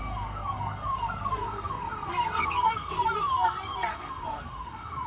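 Vehicle siren sounding a fast repeating falling sweep, about two and a half sweeps a second, over low traffic rumble.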